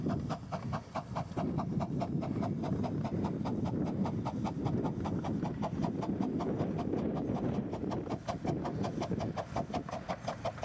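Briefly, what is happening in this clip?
A 15-inch-gauge steam locomotive works a passenger train past, chuffing in rapid, even exhaust beats.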